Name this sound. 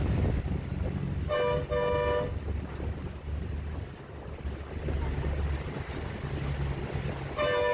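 vehicle horn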